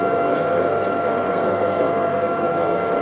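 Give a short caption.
A few soft clicks of the controller's push buttons being pressed.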